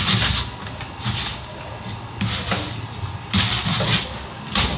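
A hand working crumbly flour, oil and water dough in a ceramic bowl: irregular rustling, scraping strokes every half second to a second, each with a soft thud against the bowl, as the mixture is still dry and coming together.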